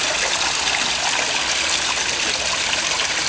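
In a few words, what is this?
waterfall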